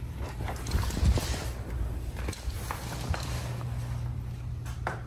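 A steady low hum with scattered clicks and knocks over it.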